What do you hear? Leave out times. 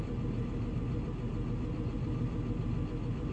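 Tractor diesel engine running steadily: a continuous low rumble that stays level throughout.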